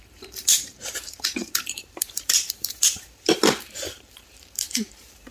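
Kitchen scissors snipping and cracking through red snow crab shell: a run of sharp, irregular clicks and crunches.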